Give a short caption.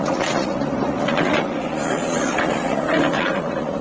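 JCB 3DX backhoe loader's diesel engine running steadily under load as the backhoe works.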